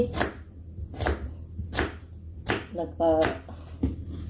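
Kitchen knife chopping vegetables on a cutting board, with a sharp knock each time the blade meets the board, about six strokes at a slow, uneven pace.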